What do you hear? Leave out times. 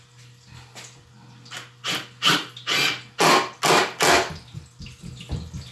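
Deck screws being started into a solid wooden board.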